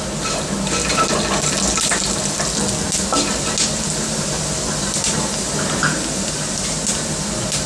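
Mustard and cumin seeds sizzling in hot oil in a stainless steel pan, with scattered sharp pops as the mustard seeds splutter, while a wooden spatula stirs them.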